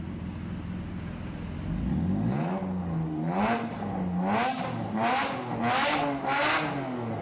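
Engine of a Lamborghini Aventador replica car idling, then revved from about one and a half seconds in: its pitch climbs and swings up and down, with about five sharp blips of the throttle in quick succession before it drops back near the end.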